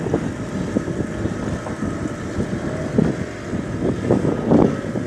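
Wind buffeting the microphone in irregular gusts, over a faint steady hum.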